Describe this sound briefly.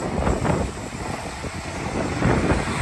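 Spanish high-speed passenger train passing at speed: a loud, sustained rush of wheels on rail and air, swelling several times as it goes by.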